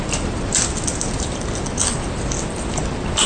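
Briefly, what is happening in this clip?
Close-miked chewing of breaded fried chicken wings.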